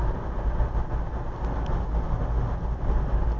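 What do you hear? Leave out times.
Steady engine and road noise inside a vehicle's cab at highway cruising speed.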